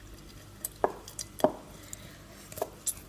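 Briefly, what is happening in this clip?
Lemon half being squeezed by hand over a drinking glass, quiet.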